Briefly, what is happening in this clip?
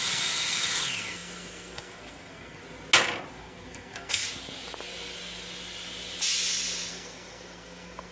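Restroom sounds in a Long Island Rail Road M7 railcar over a steady low hum: the sink faucet running, short rushes of water and several sharp clicks.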